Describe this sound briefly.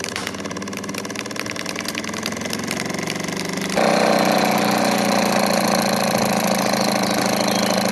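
A Mamod SP2 live-steam model engine running fast.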